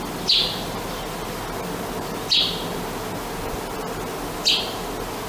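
A sparrow chirping: three short, sharp chirps about two seconds apart, each dropping quickly in pitch, over a steady hiss.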